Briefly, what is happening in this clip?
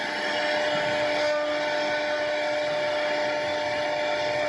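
CNC router spindle running with a steady whine while its carving bit cuts a relief pattern into a solid wooden door panel, with the noise of the bit chewing through the wood.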